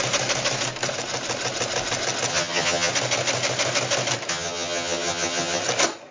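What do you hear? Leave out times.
Mercedes Euklid Model 21 electromechanical calculator running an automatic division: steady electric-motor hum under a rapid, continuous clatter of clicks from its spinning mechanism as the carriage steps along.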